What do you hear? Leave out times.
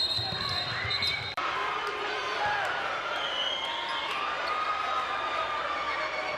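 A basketball bouncing on a hardwood gym floor now and then, under crowd and player voices and shouting that echo in a large gymnasium.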